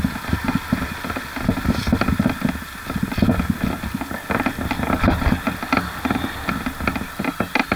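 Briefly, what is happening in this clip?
Mountain bike rattling and knocking over rough ground: faint, irregular clicks and knocks over a low rumble.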